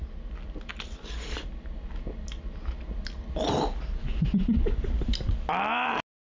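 A person biting into and chewing a peeled raw lemon, with wet mouth sounds and small chewing clicks. A louder spluttering, cough-like burst comes about three and a half seconds in, and a short vocal sound near the end, reactions to the sourness. The sound cuts off abruptly about six seconds in.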